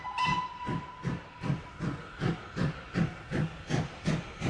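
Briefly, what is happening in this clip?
LSWR T9 4-4-0 steam locomotive.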